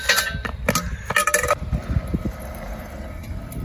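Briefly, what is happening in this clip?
Freestyle scooter rolling on skatepark concrete with a low rumble, broken by several sharp metallic clacks and knocks from a trick attempt on a rail.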